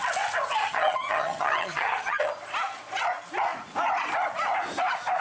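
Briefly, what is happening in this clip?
Hunting dogs yelping and barking continuously in quick, overlapping cries, the excited calling of dogs working a trail through the grass.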